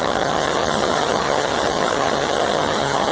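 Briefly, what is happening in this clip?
Steady rush of Oak Creek, a shallow rocky creek, rippling over stones.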